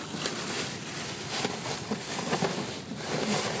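Plastic trash bags rustling and crinkling as gloved hands dig through garbage inside them.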